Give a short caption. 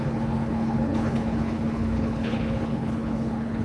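A boat's engine idling with a steady low hum.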